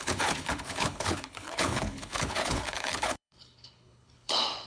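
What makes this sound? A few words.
foam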